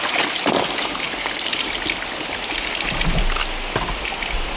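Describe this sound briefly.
Liquid pouring and trickling off freshly soaked clothing back into a plastic bucket as the garment is lifted out to drip.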